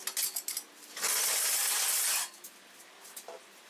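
Steel engine-hoist chain clinking, then a loud rattle lasting just over a second as the chain is pulled about, followed by a few faint clicks.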